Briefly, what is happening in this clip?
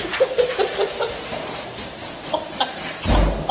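A person laughing in short, clucking bursts, over the crinkling rustle of a plastic shopping bag dragged by a running cat.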